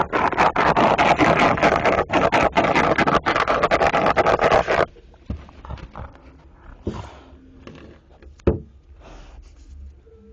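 Siberian husky digging with its front paws: a fast, loud run of scratching and scraping that stops suddenly about halfway through. Quieter scattered scuffs follow, with one sharp knock near the end.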